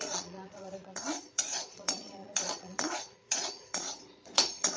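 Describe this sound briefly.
A spoon scraping and knocking against a metal kadai while stirring whole spices (cinnamon sticks, cloves, star anise) being dry-roasted.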